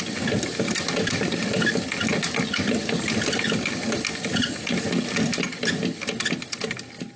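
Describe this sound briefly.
Wilesco D-20 miniature steam engine running.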